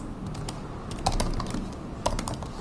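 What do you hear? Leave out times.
Typing on a computer keyboard: scattered, irregular keystrokes.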